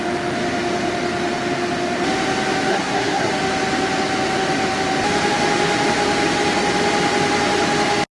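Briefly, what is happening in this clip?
Be Quiet! Silent Wings 4 Pro 120 mm PC fans running in a small case and stepped up through rising speeds from about 1220 RPM. A steady rush of air grows louder in steps.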